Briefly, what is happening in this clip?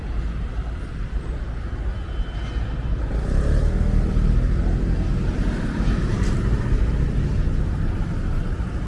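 City road traffic: cars driving past with a steady low rumble.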